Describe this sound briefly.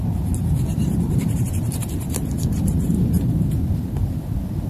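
Kitchen knife scraping and slicing through the spongy flesh of a lion's mane mushroom: soft scratching with scattered small clicks, over a steady low rumble.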